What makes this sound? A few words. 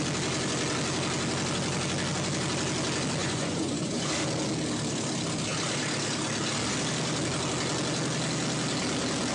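truck engine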